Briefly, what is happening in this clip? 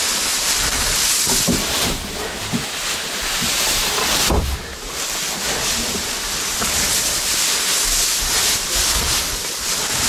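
Dry hay rustling and brushing close against the microphone as an armful is carried, with a few knocks along the way.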